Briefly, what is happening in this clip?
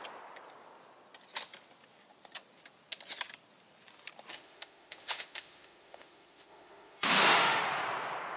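Pistol shots.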